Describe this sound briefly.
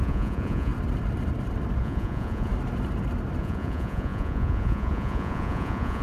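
Steady low rumble of a car driving, heard from inside the cabin: tyre and engine noise.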